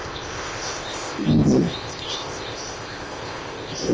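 Two muffled thuds from a Prestige electric sandwich grill as the sandwiches are topped and its lid is shut, the second near the end. Birds chirp faintly throughout.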